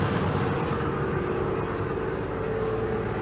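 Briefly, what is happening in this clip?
Cummins 6BT5.9 six-cylinder diesel engine of an ET-Compressors SD 390T mobile screw compressor running steadily at low revs, warmed up and ready, with the air valve still closed and no air being drawn off. A steady higher tone sits over the engine's hum.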